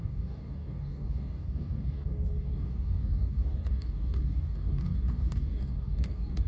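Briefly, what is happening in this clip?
Airliner cabin noise: a steady low rumble.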